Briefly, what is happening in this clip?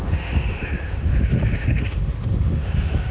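A flock of sheep bleating as they run, many overlapping calls one after another.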